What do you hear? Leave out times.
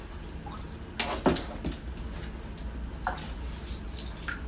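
Small, irregular splashes and drips of shallow bathwater as two ferrets move and paddle around a bathtub, over a low steady hum.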